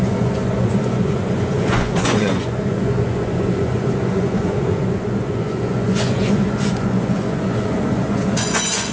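Steady low mechanical hum of kitchen machinery, broken by a few sharp knocks and clinks on a stainless steel worktop. The knocks come about one and a half seconds in, twice more later on, and as a ringing clatter near the end.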